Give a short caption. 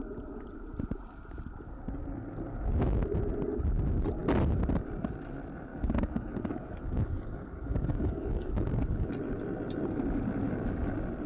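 Muffled underwater noise heard through a submerged camera: a low, uneven rumble of moving water, with scattered sharp clicks.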